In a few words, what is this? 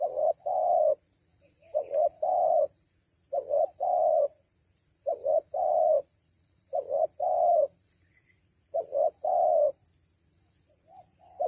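dove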